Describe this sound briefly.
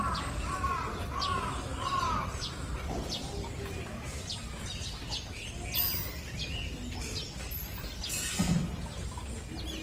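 Small birds calling over a low steady background rumble.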